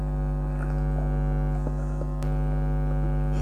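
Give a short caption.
Air conditioner running with a steady hum of several tones, with faint chewing and small clicks of eating by hand over it.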